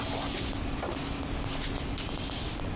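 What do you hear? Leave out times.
A kitten's claws and paws scratching and tapping on a hard floor as it plays, a rapid run of faint clicks with a few short scrapes.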